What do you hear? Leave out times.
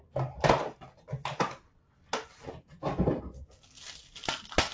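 O-Pee-Chee Platinum hockey card packs being handled and torn open, their wrappers crinkling and tearing in a run of short, irregular rustles.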